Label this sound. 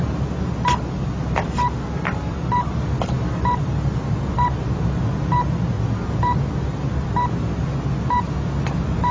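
heart monitor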